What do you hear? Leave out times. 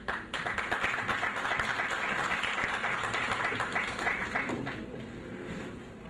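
Audience applauding.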